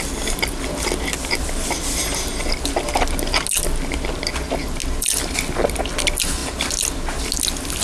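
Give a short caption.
Biting into and chewing sauce-glazed crispy fried chicken, close up, with irregular sharp crackles of the crunchy breading.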